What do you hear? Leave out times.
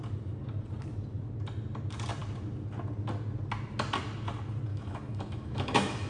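Scattered small clicks and handling noises of hands fitting flat ribbon cables and connectors on a Canon iR copier's scanner circuit board.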